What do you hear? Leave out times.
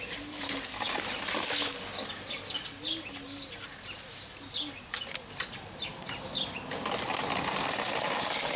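Small birds chirping in short repeated calls.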